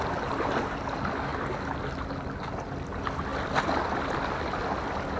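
Steady wind and sea-water noise on the microphone. A low steady hum runs through the first half, and there is a single light knock about three seconds in.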